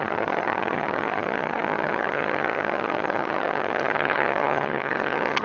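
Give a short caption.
Helicopter flying overhead: a steady drone of rotor and engine, with a low steady hum underneath.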